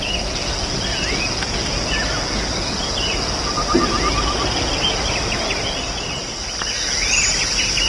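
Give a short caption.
Rural outdoor ambience.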